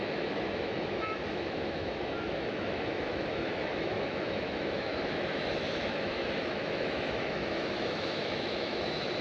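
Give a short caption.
Jet airliner's engines running: a steady, loud rushing noise with a thin high whine held throughout.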